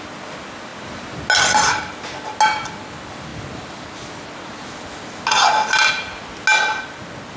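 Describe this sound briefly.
A metal serving spoon clinking against a metal frying pan and a ceramic plate as pasta in sauce is served out: a series of irregular clinks, several ringing briefly, with a faint steady hum beneath.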